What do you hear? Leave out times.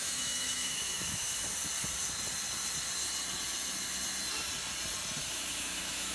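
Wood-Mizer LT40 portable band sawmill running: its engine runs steadily while the band blade saws lengthwise through a log, a constant mechanical drone with a hissing cutting noise over it.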